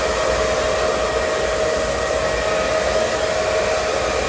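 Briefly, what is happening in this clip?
Handheld hair dryer running steadily: a constant rush of air with an even motor whine that holds one pitch throughout.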